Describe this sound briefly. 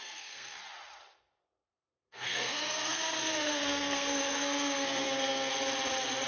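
Handheld power drill boring holes through a wooden slingshot base. The motor whines in three long runs with brief stops between, its pitch sagging as the bit bites into the wood and rising again as it frees.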